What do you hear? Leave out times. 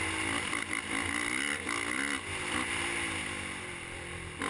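Suzuki LTR450 quad's single-cylinder four-stroke engine ridden hard on a motocross track, heard from the rider's helmet: the revs climb again and again through the gears and drop off the throttle for corners and jumps.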